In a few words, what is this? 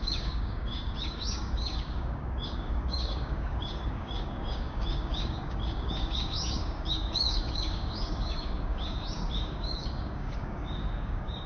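bird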